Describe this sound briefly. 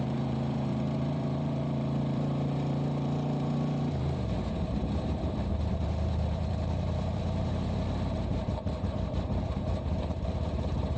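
Small-block V8 engine of a supermodified race car heard from its cockpit, running at low speed with the revs rising and falling.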